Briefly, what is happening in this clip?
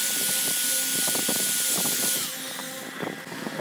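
Tecnico electric drill spinning a wire brush against a motorcycle cylinder head and cylinder barrel, scrubbing off caked carbon, with a steady high whine and scratchy chatter of wire on metal.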